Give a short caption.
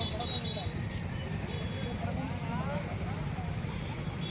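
Outdoor street noise around a crowd on foot: scattered voices over a steady low rumble of traffic.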